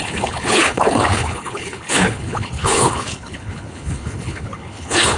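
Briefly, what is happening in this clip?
A swimmer's arm strokes splashing in pond water.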